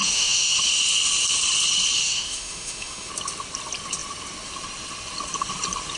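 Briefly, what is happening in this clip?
Scuba regulator breathing heard underwater.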